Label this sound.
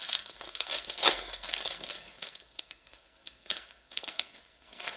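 card pack wrapper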